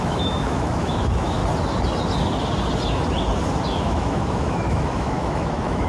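Soft, irregular footsteps of a person walking over leaf-strewn ground, with faint birdsong chirping in the background.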